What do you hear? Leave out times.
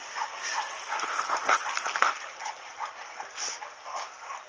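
A dog trotting on a leash beside a bicycle.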